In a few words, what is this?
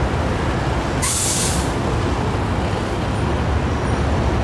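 air brake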